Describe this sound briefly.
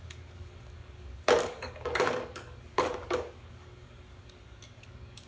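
Irregular metallic clicks and clinks of a hand tool working on a small Briggs & Stratton mower engine while its carburetor is being unbolted.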